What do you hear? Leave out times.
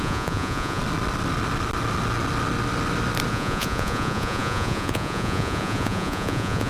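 Royal Enfield Interceptor 650's 648 cc parallel-twin engine accelerating hard at full throttle through the gears.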